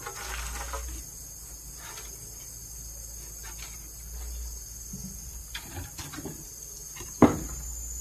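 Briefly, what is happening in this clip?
Insects trilling steadily in a fast, high pulse, with a few knocks of bamboo and wooden poles being handled.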